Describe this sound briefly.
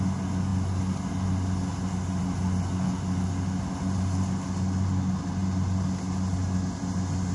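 Rice combine harvester's engine running steadily under load as it cuts rice.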